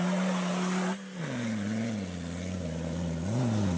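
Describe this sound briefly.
Off-road Land Rover 4x4 engines held at high revs under hard load, in several cuts.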